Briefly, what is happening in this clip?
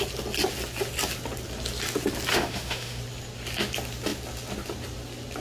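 Hands opening and handling the cardboard box and packaging of an RC helicopter.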